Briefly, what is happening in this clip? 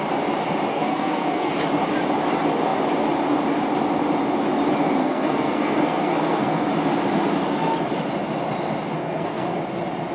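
Passenger train running at speed, heard from on board: a steady rumble of wheels on rail with a droning tone underneath and occasional faint rail clicks.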